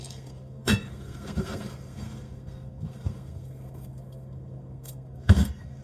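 Items being handled on refrigerator shelves: two sharp knocks, one about a second in and a louder one near the end as a plastic bottle is taken out, with a few lighter clinks between. A steady low hum runs underneath.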